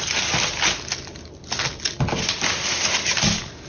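Plastic packaging bags crinkling and rustling as they are handled and sorted, with two sharper knocks about two and three and a half seconds in.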